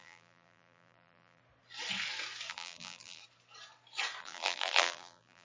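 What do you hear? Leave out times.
Panini Prizm Premier League foil card packs being torn open and the cards handled, one pack after another.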